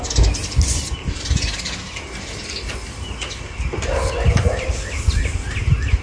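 A small bird chirping repeatedly, a quick run of short high notes about three a second, strongest in the second half, over low rumbling on the phone's microphone.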